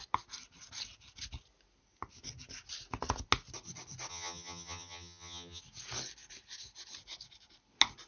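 Sheet of Japanese kozo paper being burnished by hand onto an inked linoleum block with a burnishing tool: quick, scratchy rubbing strokes as the ink is transferred to the paper. The rubbing breaks off briefly about a second in, and there is a sharp tap near the end.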